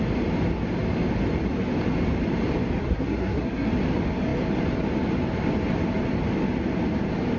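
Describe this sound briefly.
Steady jet engine noise and rumble heard inside the cabin of a Boeing 777 taxiing at low power.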